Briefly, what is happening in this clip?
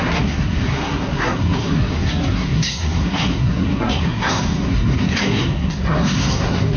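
Freight train of hopper wagons rolling past close by: a steady rumble of wheels on the rails, broken by frequent sharp clacks.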